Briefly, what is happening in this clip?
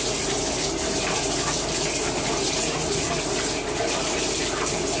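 Shower running.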